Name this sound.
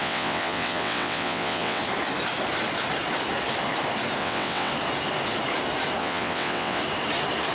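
subway train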